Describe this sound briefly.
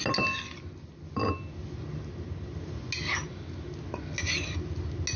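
A utensil clinking and scraping against a ceramic bowl as corn kernels are spooned onto mashed potatoes, in many short sharp clicks.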